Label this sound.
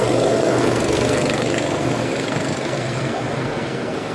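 go-kart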